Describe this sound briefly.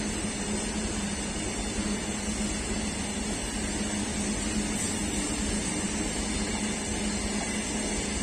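A long freight train of covered goods wagons rolling past, a steady noise of wheels on the rails.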